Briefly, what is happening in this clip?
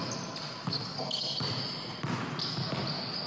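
A basketball being dribbled on a hardwood gym floor, about five bounces at a steady pace. High-pitched sneaker squeaks come between them as the players shuffle and push in the post.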